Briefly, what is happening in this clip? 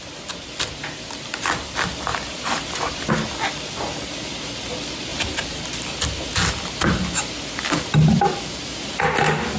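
Knife cutting the core out of a head of cabbage.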